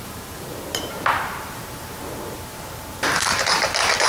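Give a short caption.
A few light clinks of a fork on a plate.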